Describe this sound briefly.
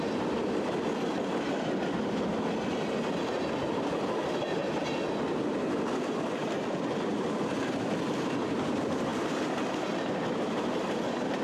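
Empty intermodal well cars of a freight train rolling past close by: a steady, even noise of steel wheels on the rails.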